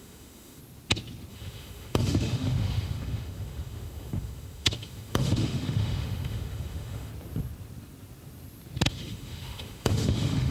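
Aerial firework shells of a starmine display going off three times, each a sharp crack followed about a second later by a deep, rolling boom.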